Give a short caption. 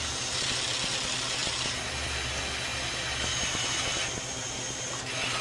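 LEGO loom machine running: its small electric motors and plastic gear trains whir steadily.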